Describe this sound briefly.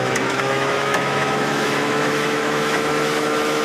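Chrysler 45 two-stroke outboard motor driving a small fibreglass speedboat: running steadily at low speed.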